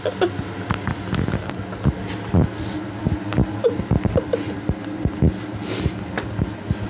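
Irregular clicks and knocks, a few each second, over a low steady hum.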